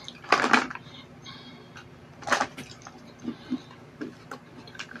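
A cardboard M&M's candy box being handled and its end flap worked open: two short rustling scrapes, about half a second and two and a half seconds in, then a few faint ticks and clicks.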